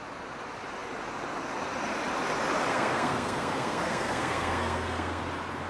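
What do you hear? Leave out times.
A motor vehicle driving past.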